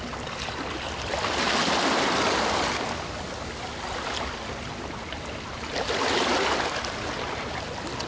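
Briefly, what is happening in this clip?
Ocean waves washing in.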